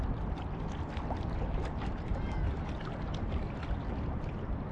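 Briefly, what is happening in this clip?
Water splashing and rushing past a kick boat pushed by its trolling motor, opened up slightly, with wind buffeting the microphone.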